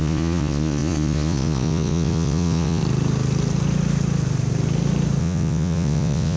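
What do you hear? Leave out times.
Honda Rubicon ATV's single-cylinder engine running close up under steady throttle as it drives through deep mud and water, its pitch holding with only small rises and dips.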